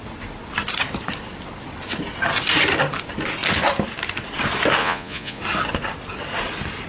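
Handling noise from unpacking a cardboard box: scattered short rustles of paper and packaging and light knocks as books are lifted out and set down.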